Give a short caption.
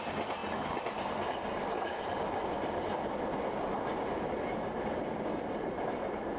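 Express passenger train passing at speed, its wheels clattering over the rail joints in a fast, steady clickety-clack.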